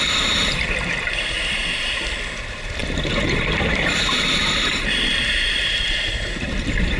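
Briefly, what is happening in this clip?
Scuba diver breathing through a regulator underwater.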